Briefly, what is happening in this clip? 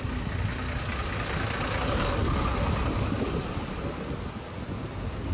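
Large road vehicle passing close on wet asphalt.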